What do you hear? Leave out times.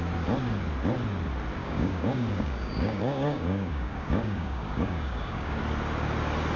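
Kawasaki Z900's 948 cc inline-four engine heard from the rider's seat. It runs steadily.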